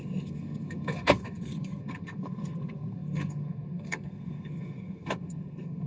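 Scattered clicks, knocks and rustles from someone handling things inside a parked car, over a steady low hum. One sharper click comes about a second in.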